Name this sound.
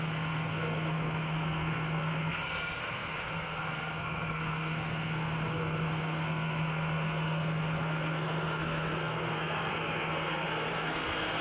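jet engine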